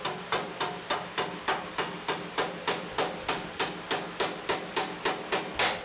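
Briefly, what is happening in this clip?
Ball-peen hammer tapping sheet metal to bend its edge over, each strike with a short metallic ring.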